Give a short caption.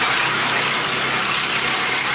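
Jansen BX-62RS tractor-PTO wood chipper running steadily, shredding long branches in long stretches of loud rushing and crackling as the wood is pulled in and the chips blow out of the chute. The tractor engine hums steadily underneath.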